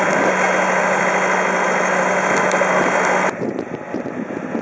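Bobcat skid-steer loader's engine running steadily close by with a held low hum, cut off abruptly about three and a half seconds in by wind buffeting the microphone.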